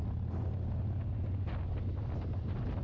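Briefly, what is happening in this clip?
Harley-Davidson Roadster's 1202 cc air-cooled V-twin running at a steady highway cruise, a low continuous drone, heard from the rider's seat with wind rushing and buffeting over the microphone.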